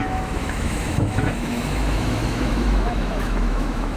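Street ambience: steady traffic noise with a low rumble, and snatches of people talking.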